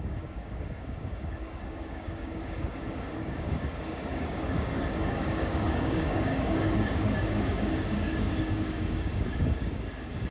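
GB Railfreight Class 66 diesel locomotive passing close by, its two-stroke V12 engine growing louder as it draws level, over a low rumble of wheels on the rails. The sound cuts off suddenly near the end.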